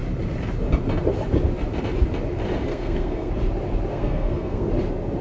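Passenger train carriage rolling along the track as the train pulls away from a station, a steady low rumble with a few irregular wheel knocks over rail joints in the first half.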